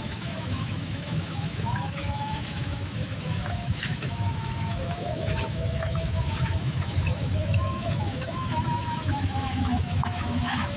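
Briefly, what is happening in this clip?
Steady, high-pitched chirring of insects, an unbroken chorus.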